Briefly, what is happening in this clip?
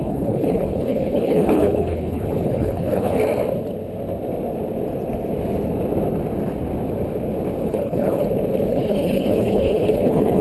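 Skateboard wheels rolling fast on rough asphalt, with wind rushing over the camera.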